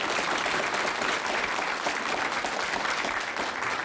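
Studio audience applauding with many hands clapping together in a dense, steady patter that thins out and dies away near the end.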